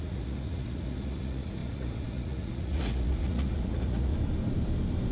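Flight-deck noise of an Airbus A330-200 landing with its engines at idle: a steady low rumble of airflow and engines that grows louder about two and a half seconds in as the aircraft comes onto the runway.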